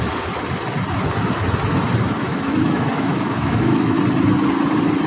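An engine running steadily, with a low hum that comes in about halfway and rises a little in pitch.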